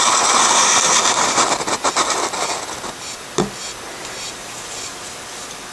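A large beetle's legs scratching and scrabbling against the wall of a clear container as it struggles in a mantis's grip: a dense run of small scrapes and clicks for about three seconds, then a single sharp click near three and a half seconds in.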